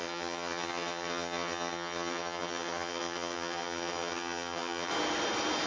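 Steady electrical hum and hiss, with several faint steady tones and no other events.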